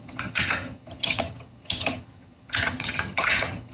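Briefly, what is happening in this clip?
Redragon Ida one-handed mechanical keyboard with clicky Outemu Blue switches being typed on.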